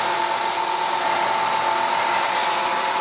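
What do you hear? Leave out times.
Combination belt and disc sander running, its abrasive disc grinding the face of a small flat steel part held against it. A steady, even grinding hiss with a faint whine.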